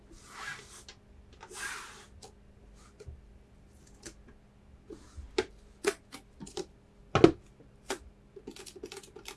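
Fingers handling and tapping on Pokémon trading-card tins and their packaging: two soft swishes, then a run of sharp irregular taps and clicks, the loudest a little before the end.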